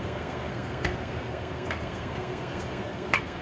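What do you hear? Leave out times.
A room air conditioner running with a steady hum, and over it a scattering of short metal clinks and knocks as cans are handled and set down on a countertop.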